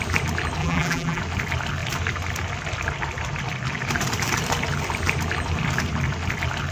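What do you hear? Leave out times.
Coconut-milk stew of jackfruit and shrimp simmering in a pan on the stove, a steady bubbling hiss broken by three short gaps.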